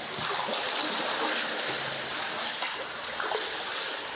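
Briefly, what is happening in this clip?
Kayak paddle strokes in the water: continuous splashing and dripping as the blades dip and lift, stroke after stroke.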